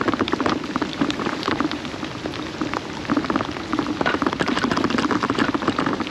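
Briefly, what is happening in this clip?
Rain falling, with many close drop ticks over a steady wash; it swells louder in stretches.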